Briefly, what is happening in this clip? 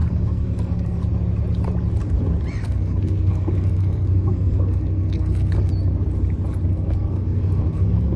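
Low, steady hum of motor-boat engines on the river, the tone shifting a couple of times as the engine note changes.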